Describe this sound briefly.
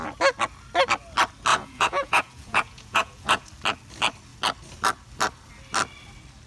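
A flock of American flamingos honking.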